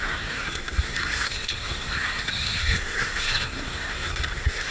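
Kayak paddle strokes on calm river water: the double-bladed paddle dipping and pulling out with splashing and dripping, in a steady rhythm of about one stroke a second, with a few light knocks.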